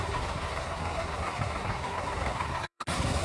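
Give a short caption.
Scania R tractor unit's straight-six diesel engine idling steadily, heard close up with the cab tilted.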